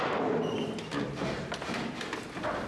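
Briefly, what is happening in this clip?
Children walking into a classroom: footsteps and scattered knocks and thuds of desks and chairs.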